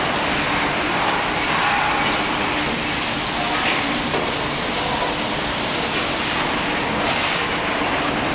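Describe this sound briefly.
Steady machinery din from a sugar factory's automated packing line, with a faint low hum running under it.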